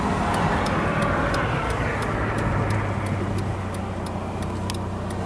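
Car cabin sound of a moving car: steady engine hum and road noise, with an even ticking about three times a second, typical of the turn-signal indicator clicking as the car turns.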